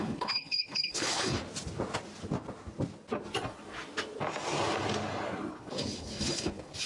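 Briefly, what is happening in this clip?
Household handling sounds.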